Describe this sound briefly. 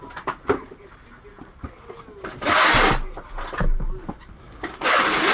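Four short bursts of handling noise from cardboard boxes of trading cards being picked up and moved.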